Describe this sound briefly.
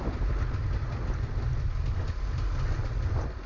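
2011 KTM 300 two-stroke enduro bike being ridden along a rough dirt trail: the engine running under a heavy low rumble, with knocks and rattles from the ground throughout.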